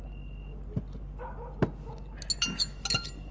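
Tableware clinking at a dinner table: a few separate sharp knocks, then a quick run of ringing, glassy clinks about two and a half seconds in.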